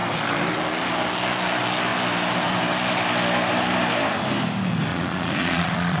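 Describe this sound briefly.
Side-by-side UTV race engines revving hard, pitch climbing and dropping again and again as the cars accelerate, shift and ease off through the course.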